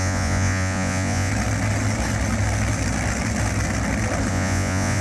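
Two Top Fuel dragsters' supercharged nitromethane Hemi V8s idling together at the starting line while staging for a run, a loud, steady, deep rumble.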